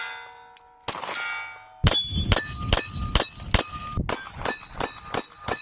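Pistol shots hitting steel plate targets, each hit making the steel ring. Two single shots with long ringing near the start and about half a second in, then a fast string of shots and clanging hits, about four or five a second, from about one and a half seconds in.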